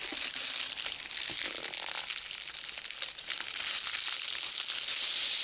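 Plastic parcel wrapping being handled and pulled open by hand, a dense crinkling and crackling that grows louder in the second half, with one sharp click about three and a half seconds in.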